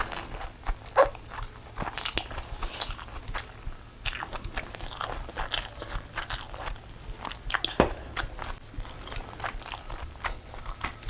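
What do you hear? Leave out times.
Close-miked chewing and biting of mouthfuls of chicken curry and Schezwan fried rice eaten by hand, with many quick, irregular wet mouth clicks and smacks.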